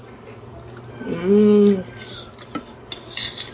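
Spoon clinking and scraping against glass plates during a meal. About a second in, a person gives a short hummed "mm", the loudest sound here.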